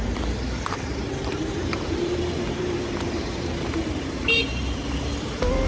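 City street traffic: cars passing with a steady low rumble, and a short horn-like toot near the end.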